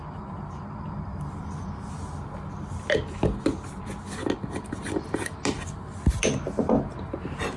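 Irregular light clicks and knocks of kitchen utensils handled against a plastic mixing bowl, starting about three seconds in after faint room tone.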